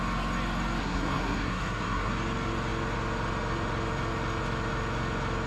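School bus engine running hard at steady high revs while one rear tire spins on concrete in a reverse burnout. The sound is loud and steady throughout.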